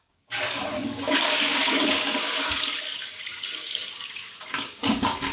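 Sterling Windham toilet flushing: a sudden rush of water about half a second in, loudest for the next couple of seconds as the bowl swirls, then tapering off. A few sharp louder gulps come near the end as the bowl empties, and the sound fades to a faint hiss.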